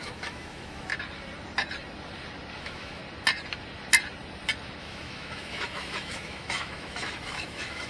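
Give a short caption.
Metal ladle and spatula scraping and clanking against a large wok as rice vermicelli is stir-fried.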